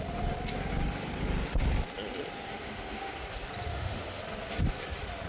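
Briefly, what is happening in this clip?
Ride in an open rickshaw over a dirt road: a thin motor whine that wavers up and down in pitch over a steady rumble.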